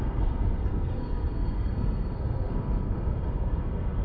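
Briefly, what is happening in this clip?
Norfolk Southern diesel freight locomotives rumbling as they approach and pass a grade crossing.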